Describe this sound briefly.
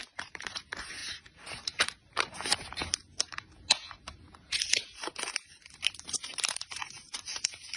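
Close-up paper and plastic handling: grid pages of a loose-leaf notebook being flipped, and packaged sticker sets and a plastic ruler handled.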